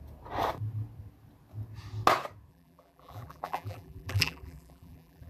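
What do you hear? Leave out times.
A small sealed cardboard box being picked and scratched at by hand to break its seal, with about five sharp scrapes or taps spread through and quieter rubbing between them. The seal is holding and the box won't open.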